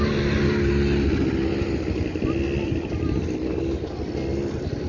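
Small quad bike (ATV) engine running as it rides across the sand, its pitch steady at first, then wavering from about a second in.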